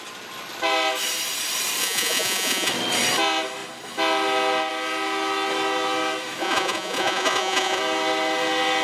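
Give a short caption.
Locomotive air horn blowing several long blasts, with short breaks, over freight cars rolling past.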